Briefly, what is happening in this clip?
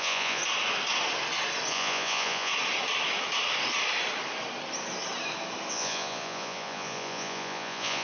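Outdoor ambience with scattered high bird chirps and faint clicks.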